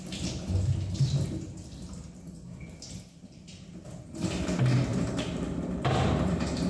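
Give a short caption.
Water running from a kitchen tap and splashing into a stainless steel sink as a plastic basket is rinsed, with knocks and clatter of kitchenware.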